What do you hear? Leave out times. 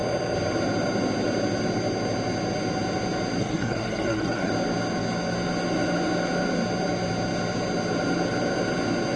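Steady drone of a boat engine heard underwater, its low hum slowly growing stronger, under a constant faint high-pitched whine.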